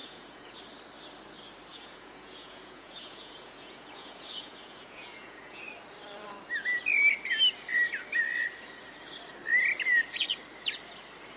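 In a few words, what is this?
birds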